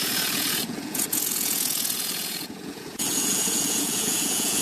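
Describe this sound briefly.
Wood spinning on a lathe being worked with a hand-held tool.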